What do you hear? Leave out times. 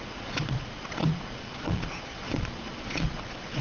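Draw knife's flat edge pushed down a raw deer hide on a fleshing beam, scraping off fat, meat and membrane.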